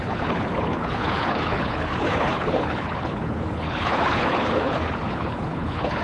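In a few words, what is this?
waves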